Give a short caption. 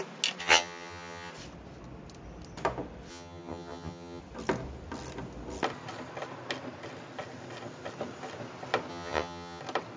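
Socket ratchet clicking as a car battery's negative terminal clamp nut is tightened.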